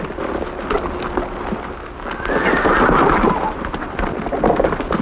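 Several horses' hooves beating as riders set off at a gallop, with a horse whinnying about halfway through.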